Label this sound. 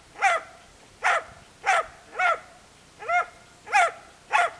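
dog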